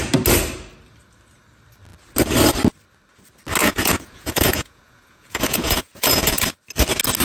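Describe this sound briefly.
Steel hammer blows on a ball joint separator, driving its fork between the upper wishbone ball joint and the rear hub upright to split the joint.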